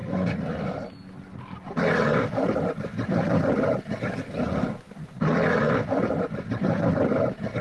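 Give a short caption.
Tian Shan brown bear calling.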